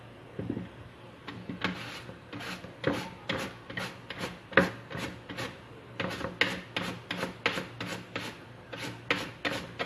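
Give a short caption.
Peeled bottle gourd pushed back and forth across a V-blade mandoline slicer, each stroke a short scraping slice as the blade cuts it into matchstick strips.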